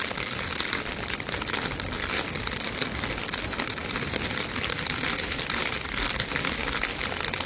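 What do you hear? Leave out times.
Steady rain.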